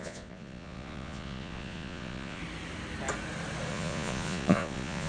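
A motor vehicle's engine running steadily, slowly growing louder, with one short sharp vocal cry about four and a half seconds in.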